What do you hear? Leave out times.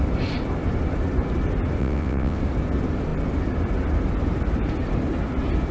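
Steady low rumble of background room noise, strongest in the deep bass, with no speech.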